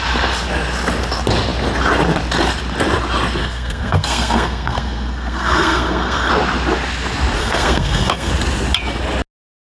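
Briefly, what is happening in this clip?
Ice hockey skates scraping and carving on ice, with scattered sharp clacks of sticks and puck hits, over a steady low hum.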